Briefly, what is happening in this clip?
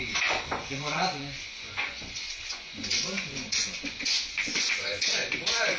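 Pool balls clacking on a sinuca table.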